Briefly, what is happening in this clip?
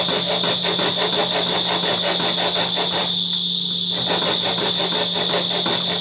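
Fresh corn being grated off the cob on a metal hand grater into a bowl: runs of quick rasping strokes with short pauses between them. A steady high-pitched whine runs underneath.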